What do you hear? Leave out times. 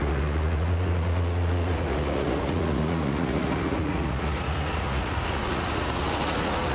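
Diesel farm tractors driving past one after another, their engines making a loud, steady low drone.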